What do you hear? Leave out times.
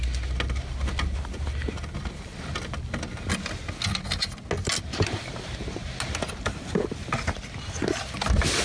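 Scattered clicks and light metallic rattles from handling a screwdriver and screws at a car's dash.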